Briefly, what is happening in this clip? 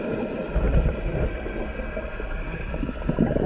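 Muffled underwater noise picked up by a submerged action camera in its waterproof housing: a dense, low rumble of moving water that swells and dips.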